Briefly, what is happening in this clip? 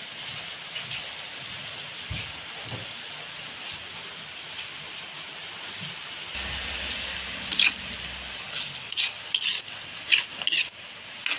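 Squid in coconut milk simmering in a pan with a steady sizzling hiss.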